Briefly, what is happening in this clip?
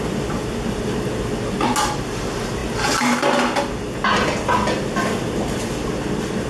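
Wooden spoon stirring in a metal pot of sautéing onion and bell pepper, with a faint steady sizzle.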